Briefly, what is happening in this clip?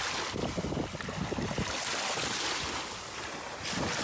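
Seaside wind buffeting the microphone over the wash of surf.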